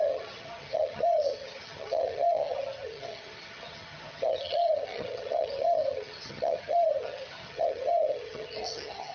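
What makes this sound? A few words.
dove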